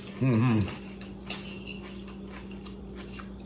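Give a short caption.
Raw cabbage coleslaw being chewed in crisp little crunches.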